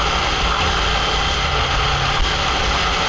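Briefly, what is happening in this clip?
Motorcycle engine running steadily while riding along a road, with a low wind rumble on the microphone and a couple of brief louder knocks.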